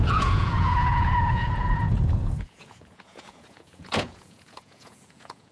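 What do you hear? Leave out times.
A 1998 Ford Fiesta driving past at speed, its engine note falling in pitch.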